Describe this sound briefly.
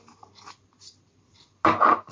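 Close handling noises: a few short, loud scratchy rustles with small clicks between them.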